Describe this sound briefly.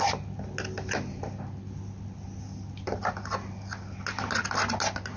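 Paper cups scraping and tapping as they are picked up on a wooden ice-cream stick and slid one inside another, in short irregular clusters of soft scrapes and clicks.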